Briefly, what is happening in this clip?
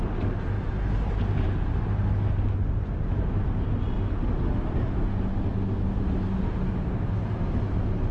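Steady wind rumble on the microphone of a bicycle-mounted camera while riding, with car traffic on the road alongside.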